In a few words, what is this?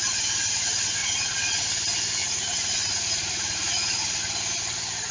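band sawmill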